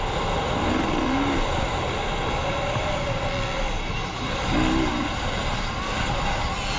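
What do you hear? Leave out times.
Off-road motorcycle engines revving through an enduro course, their pitch climbing and dropping again several times over a steady engine and ground noise.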